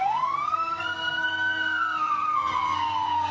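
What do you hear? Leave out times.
Fire truck sirens sounding as the vehicles pass, several overlapping.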